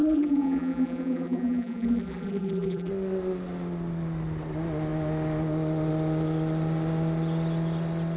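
Osella PA21 JRB racing prototype's BMW engine heard from the cockpit, its revs falling steadily for about four seconds, then holding at a steady low speed.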